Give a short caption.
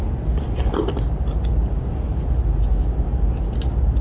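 Crisp clicks and rustling of paper and cardboard packaging as a coiled charging cable in its paper wrap is lifted out of the box and handled, over a steady low hum.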